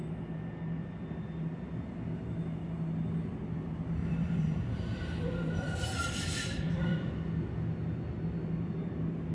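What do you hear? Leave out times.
Inside a SEPTA Kawasaki light-rail trolley car running through the subway tunnel: a steady motor hum over wheel and track rumble, with a couple of brief high-pitched bursts.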